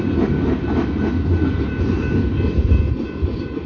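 Freight train tank cars rolling past: a steady rumble of steel wheels on rail with fading clicks over rail joints. Faint steady high tones come in about a second in, and the rumble eases slightly near the end as the last cars pass.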